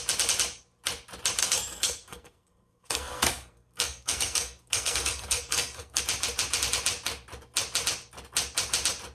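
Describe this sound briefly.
Smith Corona Coronet Automatic electric typewriter being typed on.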